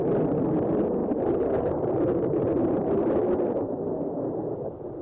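Steady roar of a jet aircraft in flight, a dense rushing noise with no clear pitch, fading away over the last two seconds.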